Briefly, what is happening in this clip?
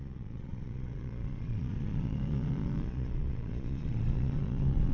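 Kawasaki Versys 650 parallel-twin engine pulling away.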